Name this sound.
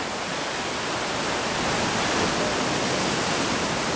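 ocean surf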